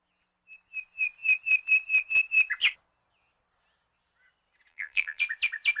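Bird chirping: a quick run of about nine chirps, four or five a second, then after a pause of about two seconds a second run near the end.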